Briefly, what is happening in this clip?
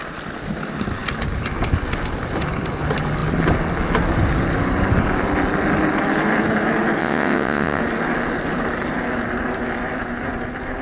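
Wind buffeting the microphone of a camera on a moving fat-tire e-bike, with the rushing noise of riding along.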